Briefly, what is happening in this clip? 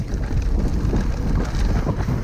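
Wind buffeting the microphone and the tyres of a downhill mountain bike rolling fast over a packed dirt trail, with a constant clatter of small knocks and rattles from the bike over bumps.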